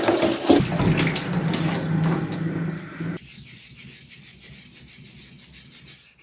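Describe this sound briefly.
A Japanese deba knife being sharpened by hand on a wet whetstone: the blade rubs across the stone in steady strokes.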